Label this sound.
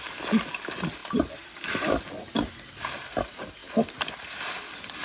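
wild boar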